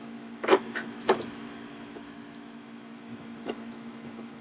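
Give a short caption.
Heavy battery cables and their terminal lugs being handled in a battery compartment: several short, sharp knocks and clicks.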